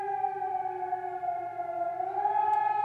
Soundscapes > Urban
alarm-sirens-germany-2510-01
Alarm sirens in a city in germany
alarm, alert, catastrophe, fieldrecording, germany, outdoor, sirens, war, warning